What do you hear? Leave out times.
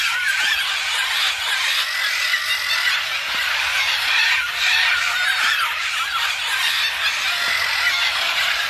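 A cacophony of many parrots squawking and screeching over one another, a dense unbroken mass of harsh, wavering calls.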